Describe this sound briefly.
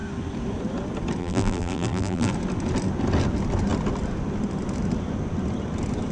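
Electric mobility scooter driving along cracked asphalt.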